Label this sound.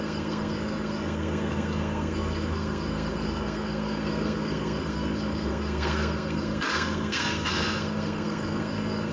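aquarium pump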